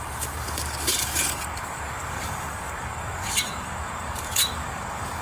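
Scattered clicks and clinks of a hand digging tool striking stones and roots in the dirt, about six sharp little hits, a couple with a brief metallic ring.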